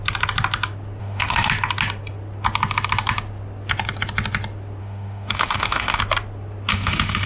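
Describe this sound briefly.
Typing on a custom 60% mechanical keyboard with lubed Gateron Milky Top Black linear switches, a polycarbonate plate and DSA keycaps in a plastic case.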